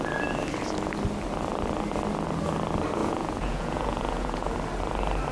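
Young ginger kitten purring steadily, the purr swelling and fading in waves with its breathing, while it is brushed with a soft toothbrush. The purring is a sign of contentment.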